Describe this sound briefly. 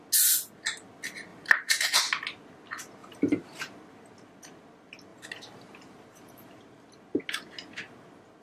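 Beer poured from a can into a glass.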